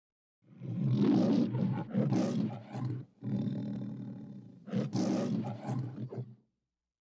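The MGM studio logo's lion roar: a lion roaring several times over about six seconds, with a short break around the middle.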